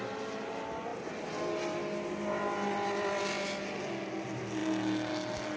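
Race car engines running on the circuit: a steady, continuous engine note whose pitch shifts up and down a few times as the cars go round the track.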